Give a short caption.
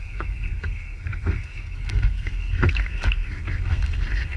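Water rushing and slapping against the hull of a Lintel IOM radio-controlled sailing yacht as it sails through choppy water, heard from a camera on its stern, with a low rumble of wind on the microphone and many small knocks.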